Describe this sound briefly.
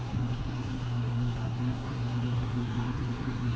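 Steady low electrical or motor hum of the machine shop.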